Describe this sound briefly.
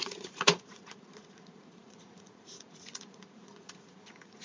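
Tape and mailer packaging being torn and crinkled open by hand: irregular quick rips and rustles with sharp snaps.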